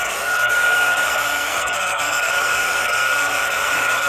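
Mini handheld heat gun running: its small fan motor gives a steady high whine over a rush of blown air as it heats and shrinks an adhesive-lined heat-shrink crimp connector on a wire.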